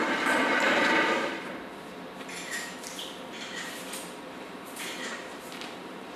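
A bare hand sliding and rubbing across paper while painting with ink: a louder swish of skin on paper lasting over a second, then several short, fainter scrapes with little squeaks.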